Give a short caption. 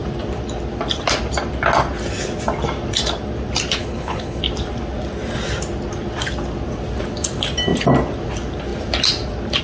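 Close-up eating sounds of chewing and gnawing meat off braised pork back bones.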